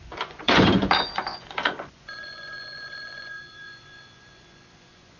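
A loud thump about half a second in, then a rotary desk telephone rings: one steady, high ring of about three seconds.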